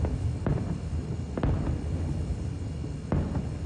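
Aerial firework shells bursting: three sharp booms, roughly one to two seconds apart, with a fainter pop just before the first, over a low continuous rumble.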